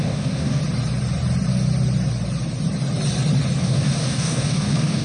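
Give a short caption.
Steady low rumble with hiss over it, from a phone recording made outdoors in a hailstorm's aftermath.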